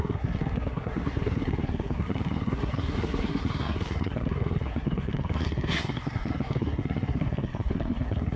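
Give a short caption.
KTM 450 SX dirt bike's single-cylinder four-stroke engine running under load on a trail ride, revs rising and falling with the throttle.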